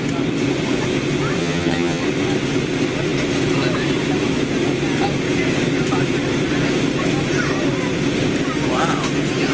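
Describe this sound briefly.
Steady cabin noise of an Airbus A320-family jet airliner on its approach, the engines and rushing air heard from a window seat as a constant deep rumble. Indistinct passenger voices murmur faintly over it.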